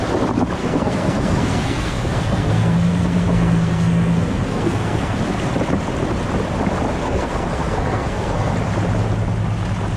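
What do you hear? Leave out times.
Ford F-150 pickup driving a flooded dirt trail: the engine runs with its note stepping up and down as the throttle changes, while the tyres splash through standing water. Wind buffets the exterior-mounted camera microphone.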